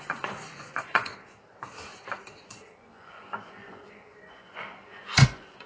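Light clicks and taps of hands handling skewered mozzarella and tomato pieces in a plastic bowl and on plates, with two sharp knocks in the second half, the second the loudest.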